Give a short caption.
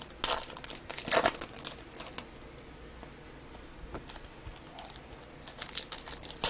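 Shiny foil trading-card pack wrappers being torn open and crinkled by hand.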